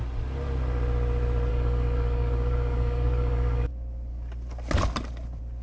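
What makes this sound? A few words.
car engine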